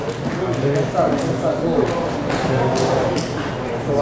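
Indistinct voices of several people talking and calling out in a large hall, with a few sharp knocks.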